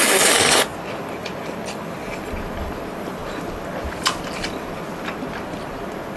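A person slurping up a long mouthful of jjamppong noodles in one loud, hissing slurp that stops about half a second in. Faint chewing and a few small clicks follow.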